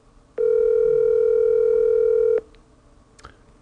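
Smartphone call ringback tone: one steady ring about two seconds long, starting about half a second in, as the outgoing call rings without being answered.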